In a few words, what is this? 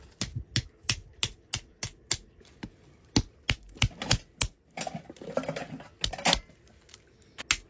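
knocking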